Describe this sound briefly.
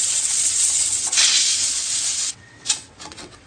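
Kitchen work at a stainless pressure cooker: scattered clinks and knocks.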